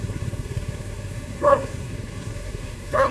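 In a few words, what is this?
tractor engine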